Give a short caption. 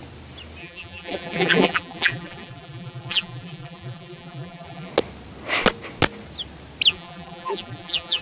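Young chickens peeping in short high calls, often in quick runs of two to four.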